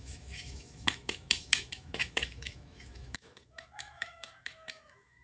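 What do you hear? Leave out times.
Small pink plastic doll-vanity pieces clicking and tapping together as they are handled and fitted.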